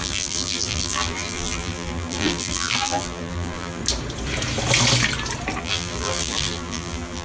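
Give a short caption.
Tap water splashing into a laundry sink as a soapy sweatshirt-fleece cloth diaper insert is rinsed of anti-residue shampoo and squeezed out.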